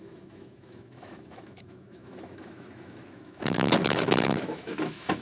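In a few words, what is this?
gondola lift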